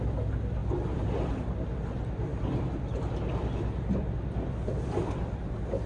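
A small fishing boat's engine running steadily at idle, a low hum, with wind on the microphone and the sea around the hull.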